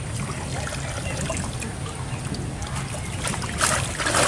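Water trickling and splashing as a wet cast net is gathered in and lifted out of a pond, louder near the end.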